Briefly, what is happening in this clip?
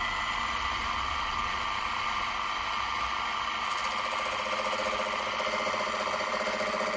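Small Warco milling machine running.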